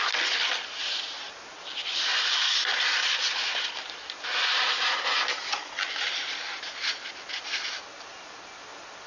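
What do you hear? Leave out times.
A sheet of origami paper being handled, folded and creased by hand: soft rustling and rubbing in several bursts.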